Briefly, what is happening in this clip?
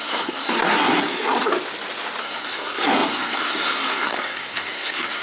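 Scattered knocks and clicks of a wooden shed door and its latch being handled.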